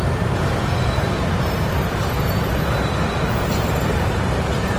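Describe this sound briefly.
Steady low rumble of city road traffic.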